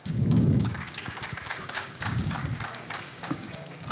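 Sparse, quiet clapping from a small audience, a scattering of individual claps rather than a full round of applause, with a low muffled swell of noise near the start.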